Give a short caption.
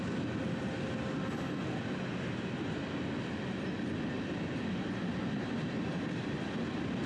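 A string of ballast hopper cars on a freight work train rolling past: a loud, steady rumble and clatter of steel wheels on the rails.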